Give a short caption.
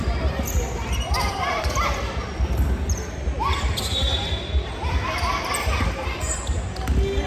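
Basketballs bouncing on a hardwood court in a large, echoing sports hall, with players' and onlookers' voices mixed in.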